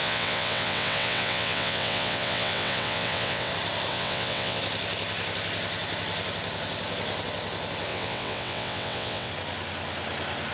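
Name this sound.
diesel locomotive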